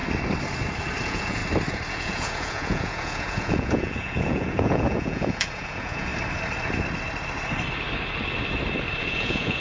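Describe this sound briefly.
Mercedes-Benz Actros truck's diesel engine idling steadily.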